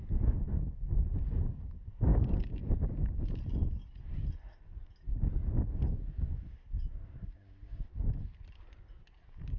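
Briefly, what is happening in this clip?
Wind buffeting the microphone in gusts, with rustling and knocks of a climbing rope being taken in hand over hand at a belay anchor.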